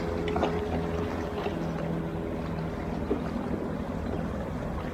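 Water lapping and sloshing against a fishing kayak's hull, with small knocks and a faint steady hum that fades out about halfway through.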